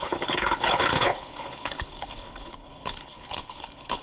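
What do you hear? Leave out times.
Leaves and branches rustling and scraping as a climber moves about in a tree.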